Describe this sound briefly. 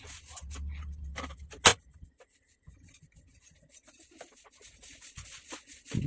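Hands handling circuit boards and a metal-shielded module inside an opened soundbar: quiet rubbing and scraping, with scattered sharp clicks and taps of plastic and metal parts.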